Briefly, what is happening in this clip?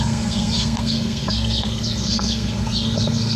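Many songbirds chirping, with short high calls overlapping densely throughout, over a steady low hum. A few sharp clicks stand out.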